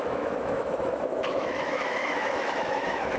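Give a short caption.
Skateboard wheels rolling steadily over pavement, a continuous rough rumble.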